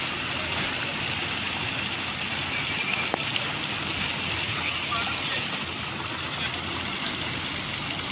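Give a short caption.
Steady rushing of a fast-flowing river, an even noise with a few faint ticks.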